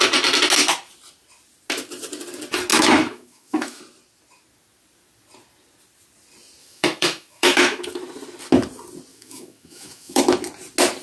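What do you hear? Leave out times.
Clicks, knocks and brief rustles of plastic spice containers being handled: a screw lid and shaker insert coming off and a metal measuring spoon being used to add garlic powder to flour. The sounds are scattered.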